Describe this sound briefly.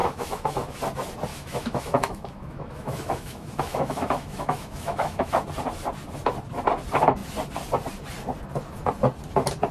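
Garment steamer head brushed up and down a pair of trousers, making irregular bursts of rubbing and small clicks as it strokes the fabric.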